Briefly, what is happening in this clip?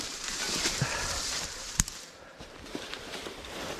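Mountain bike riding through woodland undergrowth: tyres rolling over leaf litter and twigs and brush scraping along the bike, with many scattered sharp clicks and knocks.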